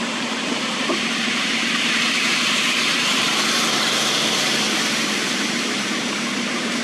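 Rushing noise of a passing vehicle that swells to a peak about halfway through and then fades, over a faint steady hum.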